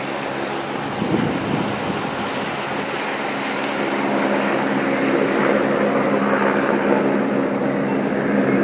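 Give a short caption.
Wind buffeting the microphone in gusts.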